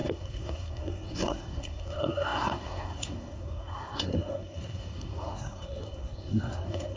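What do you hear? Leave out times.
A macaque feeding among vines and leaves.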